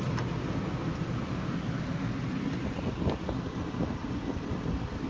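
Rooftop Dometic 15,000 BTU RV air conditioner running with a steady hum, heard from inside the trailer. A couple of sharp clicks near the start come as the refrigerator door is unlatched and opened.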